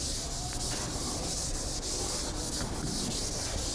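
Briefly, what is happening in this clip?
Chalkboard eraser wiping chalk off a board: a steady rubbing hiss.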